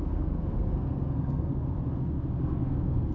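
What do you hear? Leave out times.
Car driving on the open road.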